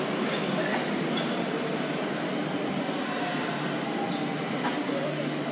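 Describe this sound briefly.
Meijo Line subway train pulling into the station alongside the platform: a steady rush of wheels and running gear.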